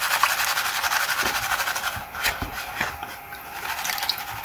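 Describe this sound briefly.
Gold pan and classifier being worked under water in a tub of muddy water while panning paydirt: quiet dripping and small splashes.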